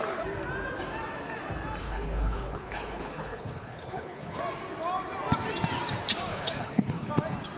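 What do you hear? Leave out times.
Live high school basketball game in a gym: a ball bouncing on the hardwood floor, sneakers squeaking, and players and spectators shouting. The sound rises in two louder, busier stretches.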